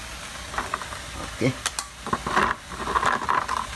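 Live blue swimmer crabs being handled in a plastic tub: their shells and claws knock and scrape against the plastic in an irregular run of clicks. Under them runs the steady hiss of shrimp frying in a pan.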